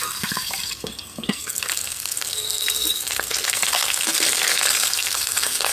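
Magur catfish frying in mustard oil in a covered kadai: the hot oil crackles and spatters hard against the lid with many sharp pops. The crackling thickens and grows louder about one and a half seconds in.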